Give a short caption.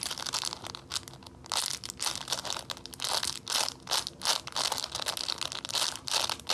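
Small clear plastic bag stuffed with toilet paper and beads, squeezed and pressed in the hands: irregular crinkling and crunching of the plastic.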